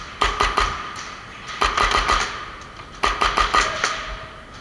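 Airsoft guns firing semi-automatic, in three quick volleys of three or four sharp shots each, about a second and a half apart.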